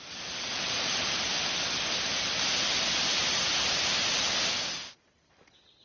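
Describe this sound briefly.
Water rushing over a small mill-dam waterfall.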